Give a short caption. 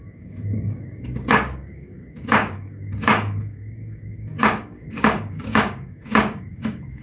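Kitchen knife dicing carrot on a plastic cutting board.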